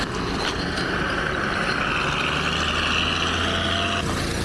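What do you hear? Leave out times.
Road traffic on an unpaved dirt road: car and motorcycle engines going by.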